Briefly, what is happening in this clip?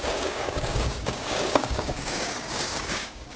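Clear plastic bag crinkling and rustling steadily as it is pulled off a 3D printer packed in foam blocks, with a few sharp handling knocks.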